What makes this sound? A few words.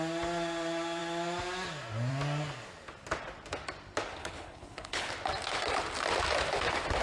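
chainsaw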